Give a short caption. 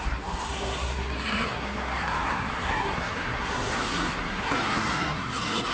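Cars driving past on a wet cobbled street.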